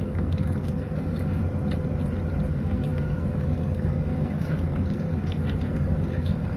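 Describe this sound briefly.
A cat eating chopped carrot mixed with bonito flakes from a ceramic bowl: soft, irregular chewing and small wet clicks of its mouth in the food, over a steady low hum.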